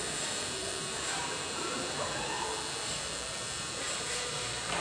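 Electric tattoo machine buzzing steadily while it inks the skin of an elbow.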